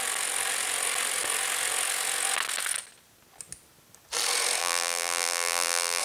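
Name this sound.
power ratchet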